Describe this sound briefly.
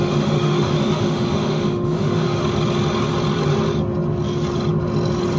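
Wood lathe running with a steady hum while a hand-held turning tool cuts a spinning wooden blank: a hissing, rasping scrape of wood being cut.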